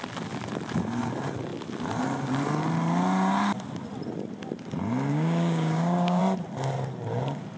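Modified off-road jeep engines revving under heavy load as they climb a steep sandy slope, the pitch rising steadily through each climb. The sound breaks off abruptly twice, at cuts between vehicles.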